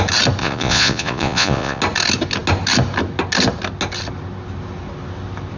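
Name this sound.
ratchet wrench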